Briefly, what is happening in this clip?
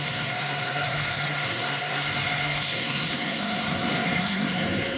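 Table saw running with a steady whine that dips a little in pitch now and then as thin wooden strips are fed through the blade.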